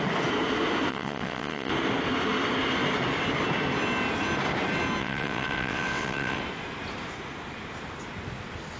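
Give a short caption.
Level crossing warning bells ring steadily while a Metro Trains Melbourne electric suburban train passes over the crossing.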